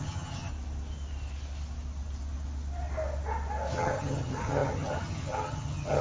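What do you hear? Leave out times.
Dogs barking in a kennel.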